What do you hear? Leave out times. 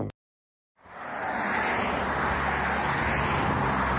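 Road traffic noise with a low vehicle rumble.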